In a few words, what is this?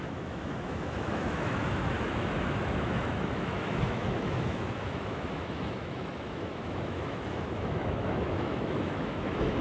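ocean waves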